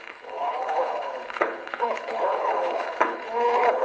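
Three sharp gunshot cracks, about a second and a half apart, a shooting-gallery gun effect on an acoustic-era phonograph cylinder recording. The range is thin and narrow, with no deep bass and no high treble, as played back on an Edison phonograph.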